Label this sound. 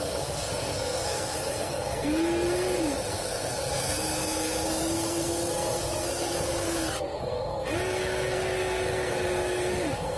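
RC excavator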